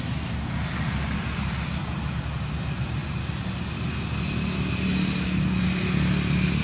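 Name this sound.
vehicle engine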